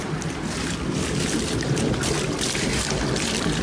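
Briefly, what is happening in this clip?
Water churning and sloshing in an infinity-edge pool, a steady rush.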